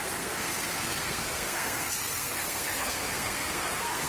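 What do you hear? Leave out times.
Wrap-around case packer running on a packaging line.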